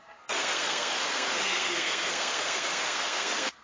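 Rushing water in a spa pool, a loud, steady, even noise that starts suddenly about half a second in and cuts off abruptly near the end.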